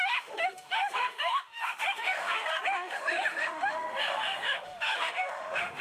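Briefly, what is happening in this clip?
Dogs in a shelter kennel barking and yipping in a dense, continuous chorus of short overlapping calls.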